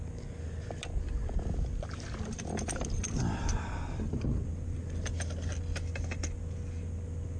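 Scattered light clicks and rattles of a spinning reel and fishing tackle as a hooked fish is reeled in beside a kayak, over a low steady hum.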